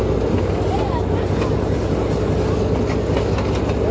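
Boat engine running steadily, with faint voices of people around it.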